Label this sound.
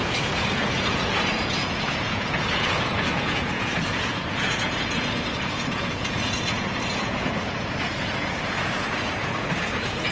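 freight wagons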